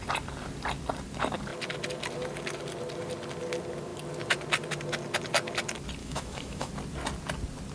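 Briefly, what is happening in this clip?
A person eating: chewing and crunching mouthfuls of fried rice, with a wooden spoon and chopsticks clicking and scraping against the bowls and plate.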